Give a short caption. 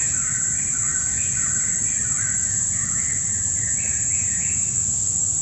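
Steady high-pitched drone of insects.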